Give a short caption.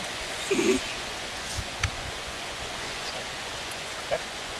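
Steady outdoor background noise of wind in trees.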